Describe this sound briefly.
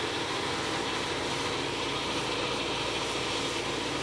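A wheat thresher driven by an Al Ghazi tractor's power take-off runs steadily as wheat is fed into it, making a dense, even machine din.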